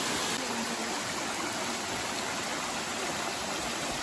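Small mountain stream running over rocks and stones: a steady rush of flowing water.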